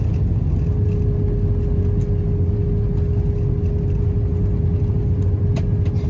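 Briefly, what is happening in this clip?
Inside the cabin of an Airbus A320-family jet rolling out on the runway after landing: a steady deep rumble from the wheels and engines.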